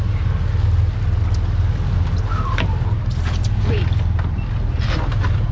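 Twin 300 hp outboard motors running steadily underway, a low drone. A few scattered knocks and thumps sound over it.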